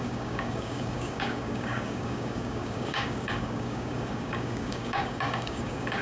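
Knitting needles clicking faintly as stitches are worked, a few irregular light clicks over quiet room tone with a steady low hum.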